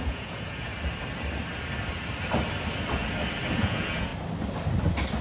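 Narrow-gauge steam tank engine 'Tom Rolt' drifting into a station with a steady hiss of steam over the low rumble and clicking of its wheels on the rails; the hiss thins out about four and a half seconds in.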